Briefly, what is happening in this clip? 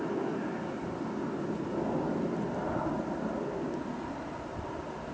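Wind buffeting the microphone during snowfall: a low rumble that swells and eases in gusts.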